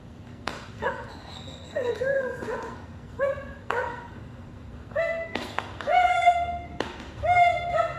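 A dog barking repeatedly: about a dozen short, sharp barks and yelps, more and louder in the second half.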